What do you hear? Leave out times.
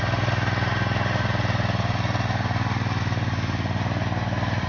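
Small petrol engine of a walk-behind mini tiller running steadily under load as its rotary tines churn the soil.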